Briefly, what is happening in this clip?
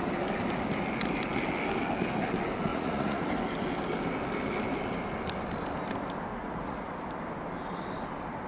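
Rapido Trains OO gauge LNER J70 tram model running at a slow speed on layout track: a steady motor and wheel running sound with a few sharp clicks.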